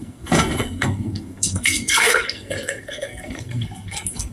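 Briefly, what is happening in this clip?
Milk poured from a plastic jug into a tall drinking glass, splashing and gurgling, with knocks from handling the jug.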